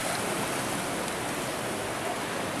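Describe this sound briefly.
Sea surf washing against shoreline rocks, a steady rush of water noise.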